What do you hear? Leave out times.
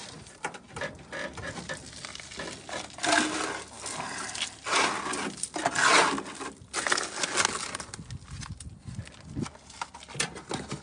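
Crumbling rust and packed dirt being pulled by hand out of a rusted-through car body, crunching and crackling in irregular bursts, with bits dropping onto concrete.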